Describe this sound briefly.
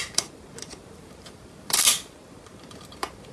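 Thin aluminium weather-vane parts clicking and tapping as they are handled and fitted onto their bolts by hand.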